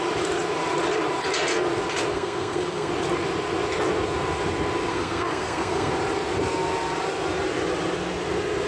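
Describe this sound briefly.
Crawler excavator's diesel engine running steadily under load while it digs earth and swings the full bucket, with a thin steady whine over the engine.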